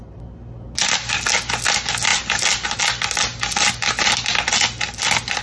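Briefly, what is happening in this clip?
Handheld black pepper grinder being twisted over parchment paper.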